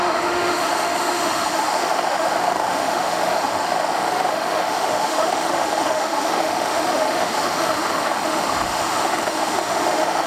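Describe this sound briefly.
Stationary disc sander running while a small round part, spun in a cordless drill, is pressed against the disc and sanded round, with a steady grinding rub.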